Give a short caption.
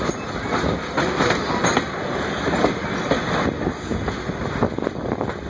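Passenger coach rolling along the track, its wheels rumbling and clattering on the rails, with irregular clicks over rail joints, heard through an open coach window.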